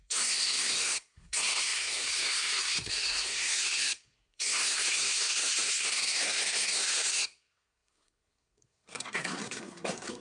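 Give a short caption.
Water from a garden hose spray nozzle hissing and splashing onto a cylinder mower's reel and housing, rinsing off the lapping paste, in several stretches that cut off abruptly.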